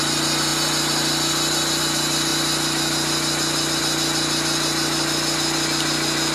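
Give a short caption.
Engine of a Vallee Green Monster Wide portable band sawmill running steadily under load as the band blade cuts through a 48-inch maple log.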